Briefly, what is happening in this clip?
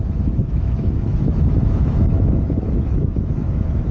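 Car engines running as show cars drive off one after another, each a low engine note that comes and goes.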